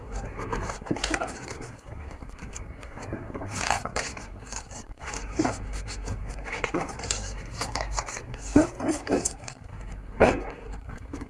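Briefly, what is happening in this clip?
Paper sheet rustling and crackling as it is creased back and forth into accordion (fan) folds, in faint, irregular short crackles.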